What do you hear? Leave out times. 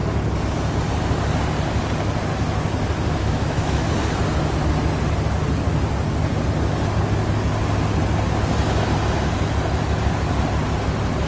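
Tugboat engine running with a steady low hum, under the rush of water and wind noise on the microphone.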